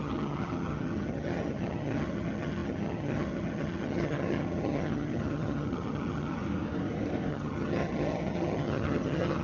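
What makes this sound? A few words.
blowtorch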